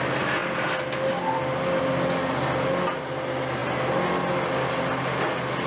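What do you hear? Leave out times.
Caterpillar 330F hydraulic excavator's diesel engine running under load with a steady hydraulic whine, while its crusher attachment breaks up foundation concrete with repeated cracks, knocks and clatters of rubble.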